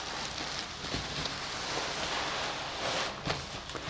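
Cellophane wrapping and tissue paper crinkling and rustling as a packed item is handled and unwrapped, a steady crackling with a couple of sharper crackles.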